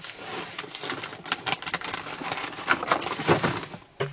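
Containers and jars clattering and knocking together as someone rummages through a storage cupboard in a van's interior, an irregular run of small clicks and rattles.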